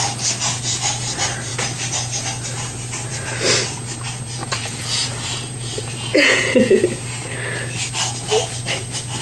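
Rapid, heavy panting, several breaths a second, from running around until worn out. A brief, louder pitched squeak comes about six seconds in.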